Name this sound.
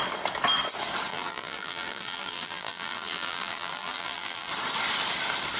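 frying eggs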